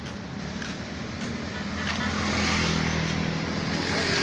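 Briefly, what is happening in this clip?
Road traffic passing on the bridge.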